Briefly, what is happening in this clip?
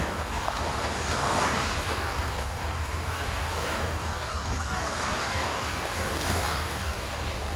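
Small waves washing onto a shore.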